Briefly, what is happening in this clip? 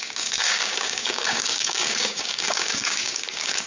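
A Pokémon trading-card booster pack's foil wrapper crinkling and tearing as it is pulled open by hand: a dense, continuous run of sharp crackles.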